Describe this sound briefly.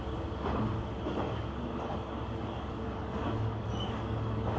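KiHa 120 diesel railcar running, heard from inside the car: steady rolling noise with repeated knocks of the wheels over rail joints.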